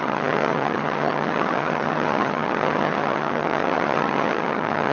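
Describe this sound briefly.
Steady rushing noise of a cruise boat under way: engine and water along the hull mixed with wind on the microphone, even throughout.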